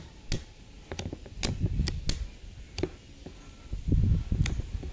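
Irregular sharp clicks and taps, about ten of them, with low rumbling handling noise, from the opened plastic combination switch and its copper contacts being handled.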